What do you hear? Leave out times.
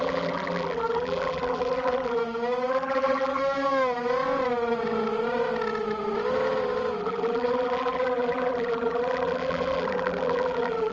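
Brushless motors and 6x4 propellers of a ZMR250 FPV racing quadcopter (Cobra 2206 2100 kV motors on a 4S battery), heard from its onboard camera. A continuous whine that rises and falls in pitch as the throttle changes through the turns.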